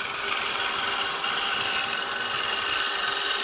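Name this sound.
bandsaw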